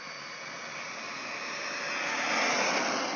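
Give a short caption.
Traxxas Stampede 4x4 VXL RC truck driving past on pavement.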